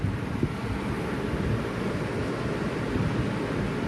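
Steady low rumbling background noise with a few faint soft knocks.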